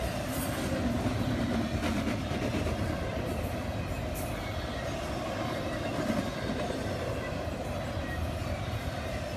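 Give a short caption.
CSX double-stack intermodal freight train rolling past: a steady rumble of steel wheels on the rails, with occasional sharp clicks and clanks from the passing cars.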